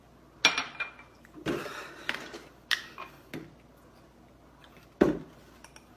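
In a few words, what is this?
glassware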